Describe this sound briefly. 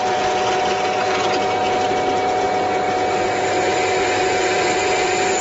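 Benchtop drill press running at slow speed, its 7 mm HSS bit with a chewed-up tip drilling dry into D2 steel, the motor giving a steady hum.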